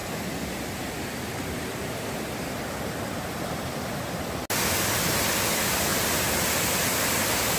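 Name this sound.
waterfall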